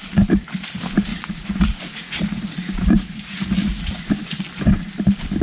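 Footsteps on a dry dirt forest trail, walking downhill: irregular thuds about two a second, with leaf litter crunching underfoot.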